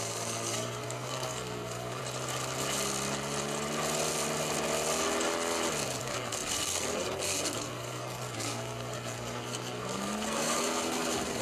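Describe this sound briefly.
Side-by-side UTV engine driving hard over sand.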